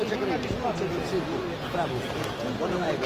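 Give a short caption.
Men's voices talking continually over arena noise.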